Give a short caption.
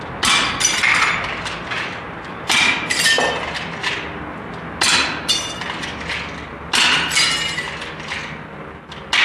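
A toy pistol fired repeatedly at chunks of brick and plaster.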